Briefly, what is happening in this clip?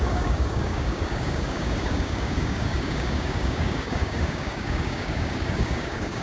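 Niagara Falls' water rushing steadily over the brink, heard close up as a dense hiss with a heavy low rumble.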